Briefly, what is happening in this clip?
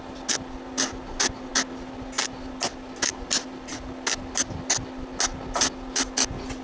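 Lincoln Handy MIG welder laying stitch welds on sheet steel.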